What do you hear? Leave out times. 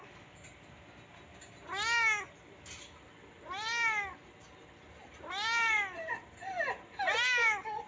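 Domestic cat meowing repeatedly.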